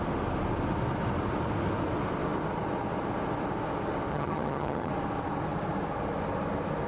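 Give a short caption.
Class 45 'Peak' diesel locomotive with its Sulzer twelve-cylinder engine running at the platform, a loud steady drone.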